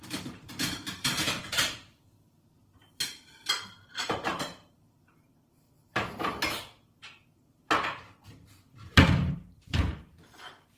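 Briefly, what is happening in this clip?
Dishes and kitchenware being handled on a kitchen counter: a series of clinks and knocks in short clusters.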